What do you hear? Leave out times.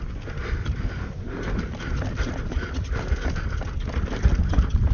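Mountain bike descending a rough trail at speed: continuous rattling and irregular knocks from the bike and tyres over rocks and roots, with wind rumbling on the microphone.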